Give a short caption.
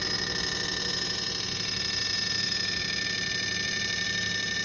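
Failed LG linear refrigerator compressor running with a steady, harsh rattling buzz made of several fixed pitches.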